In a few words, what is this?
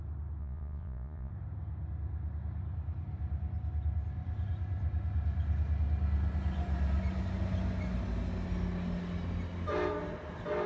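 passenger train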